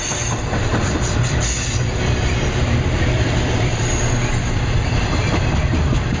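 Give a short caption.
Intermodal freight cars carrying trailers and containers rolling past: a steady rumble of steel wheels on rail with rapid clicking, and a few brief high-pitched wheel squeals now and then.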